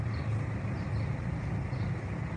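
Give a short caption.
Street ambience: a steady low hum of distant traffic, with faint high chirps over it.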